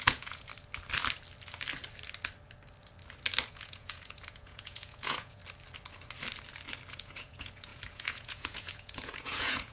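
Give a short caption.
A silver bubble-lined foil packing bag being torn open and handled.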